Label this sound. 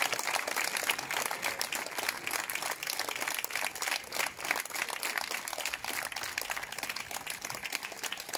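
applause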